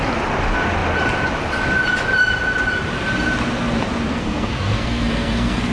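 City street traffic noise, with a steady high squeal lasting about two seconds starting about half a second in.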